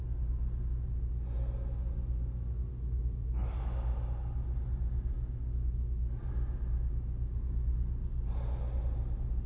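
A man's heavy breathing as he strains through a long plank hold: four slow, audible breaths about two and a half seconds apart, over a steady low hum.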